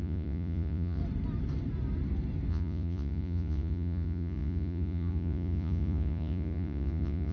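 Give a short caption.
Steady low rumble of a jet airliner's cabin while it taxis after landing, with the engines running at low taxi power, heard from inside the cabin.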